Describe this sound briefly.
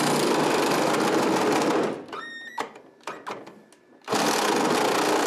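Power saw with a reciprocating blade cutting through PVC electrical conduit: a few short stop-start bursts.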